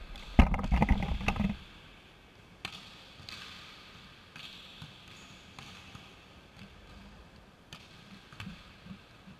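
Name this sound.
volleyball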